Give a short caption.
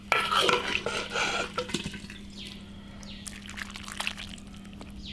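A ladle scooping chunks of braised pork with their sauce into a bowl.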